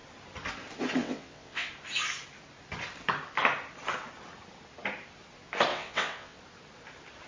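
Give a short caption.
Irregular metal clinks and clanks of tools and parts handled while working on a snowmobile's rear suspension, a dozen or so sharp strikes at uneven intervals.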